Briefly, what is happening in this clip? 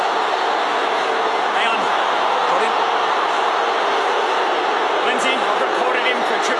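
Large football stadium crowd: a steady, continuous wash of many voices at an even level, with a few faint individual calls rising briefly above it.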